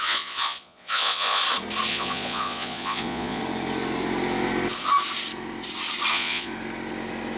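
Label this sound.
compressed air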